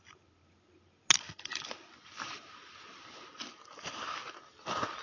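Footsteps crunching over loose pebbles and gravel, uneven and fairly quiet, after a single sharp click of stone about a second in.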